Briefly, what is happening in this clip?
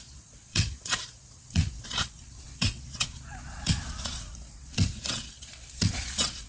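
Steady chopping.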